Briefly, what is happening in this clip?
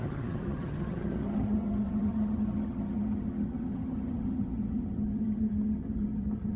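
1984 Johnson 120 hp V4 outboard running at speed, driving a bass boat across the water, with wind and water rushing.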